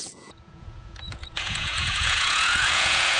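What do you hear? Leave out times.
Electric hammer drill boring into concrete with a 6 mm masonry bit.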